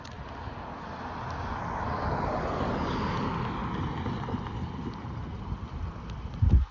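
CSX diesel freight train passing, its rumble and rail noise swelling to a peak one and a half to two and a half seconds in and then easing. A brief low thump near the end.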